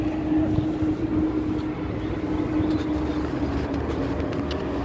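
Vehicle traffic: a steady engine drone at one pitch over a low rumble.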